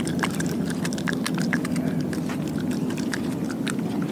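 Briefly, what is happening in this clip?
A dog chewing and biting on a piece of raw pork skin held out to it, with many scattered sharp clicks and crunches of teeth.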